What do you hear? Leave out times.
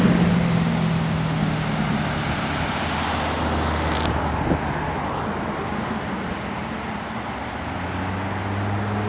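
A procession of Corvette V8s driving past one after another.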